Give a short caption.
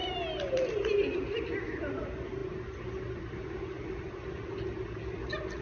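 Steady room hum in a large gymnasium.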